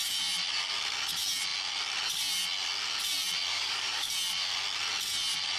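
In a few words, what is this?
angle grinder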